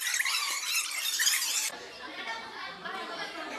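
High-pitched excited squealing voices of young women, full of quick upward and downward glides. The sound cuts abruptly about two seconds in to ordinary overlapping chatter in a classroom.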